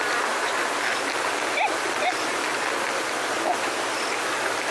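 Warthogs feeding on short grass, giving three short squealing grunts, two close together about two seconds in and one near four seconds, over faint clicks of grazing and a steady hiss of wind in longer grass.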